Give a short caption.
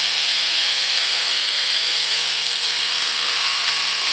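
Angle grinder with a thin cut-off disc cutting through a flat metal bar held in a vise: a loud, steady, high-pitched grinding hiss of the disc biting into the metal.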